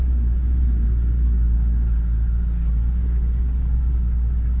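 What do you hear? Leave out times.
2019 UAZ Patriot with its ZMZ Pro petrol engine driving slowly over rough ground, heard from inside the cabin: a steady low engine drone and rumble, with a few light clicks and knocks here and there.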